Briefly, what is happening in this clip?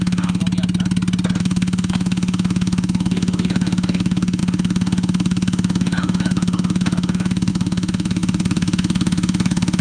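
Datsun Go Plus's 1.2-litre three-cylinder petrol engine idling steadily, running now that its no-start fault has been fixed.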